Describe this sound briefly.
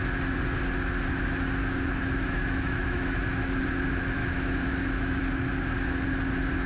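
Propeller aircraft engine and propeller droning steadily in level cruise, with an unchanging low hum and a higher buzzing band.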